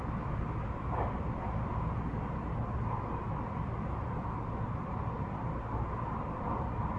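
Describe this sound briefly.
Interior running noise of a JR 223 series 5000 subseries electric multiple unit at speed: a steady rumble of wheels on rail with a faint steady high tone.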